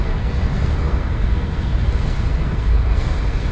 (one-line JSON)
{"title": "新竹市立圖書館, Hsinchu City - small square", "date": "2017-10-30 08:38:00", "description": "A small square outside the library, birds, dog, A group of old people practicing tai chi in the square, Binaural recordings, Sony PCM D100+ Soundman OKM II", "latitude": "24.81", "longitude": "120.97", "altitude": "23", "timezone": "Asia/Taipei"}